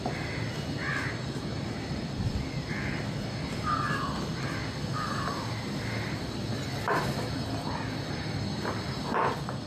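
A spoon stirring rice flour and jaggery syrup into a dough in a bowl, with two sharp knocks of the spoon on the bowl, about seven seconds in and again about two seconds later. A bird calls repeatedly in the background during the first half.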